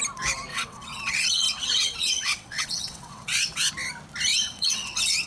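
Parrots screeching: rainbow lorikeets and sulphur-crested cockatoos feeding together, giving many short, shrill calls in quick succession.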